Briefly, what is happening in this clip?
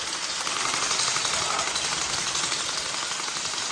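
Electric gel ball blaster firing on full auto, a fast even mechanical rattle from its motor and gearbox.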